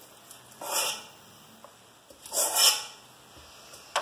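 A person sniffing twice through the nose, short airy inhalations about a second in and again near three seconds, taking in the smell of the cookie dough.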